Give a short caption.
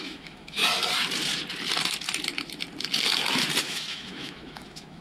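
RTP tennis overgrip strip crinkling and rustling as it is pulled and wound around the racket handle.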